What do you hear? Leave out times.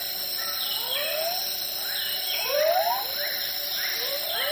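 Night-time animal calls.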